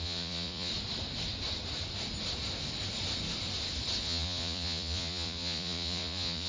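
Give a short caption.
Passenger train rolling across a steel truss railway bridge, heard through an open carriage window: a loud steady rumble with a fast clickety-clack of the wheels.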